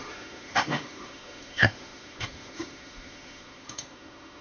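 Several faint, sharp clicks at irregular intervals over near silence, typical of handling a computer while moving on to the next slide.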